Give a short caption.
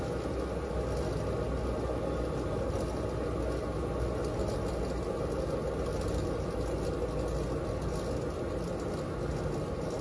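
Dexter T900 front-load commercial washer running through its cycle, with a steady motor and drum hum at an even level.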